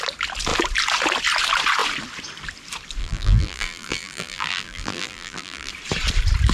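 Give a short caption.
Shallow creek water trickling and splashing around stepping stones as someone steps across.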